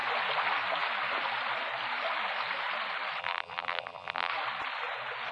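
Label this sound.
rain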